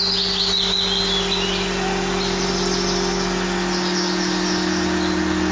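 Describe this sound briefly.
Fantasy ambience: a sustained low drone of several held tones.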